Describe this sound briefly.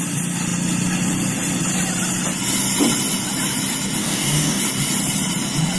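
Oxy-fuel cutting torch hissing as its flame cuts through the steel of an excavator bucket.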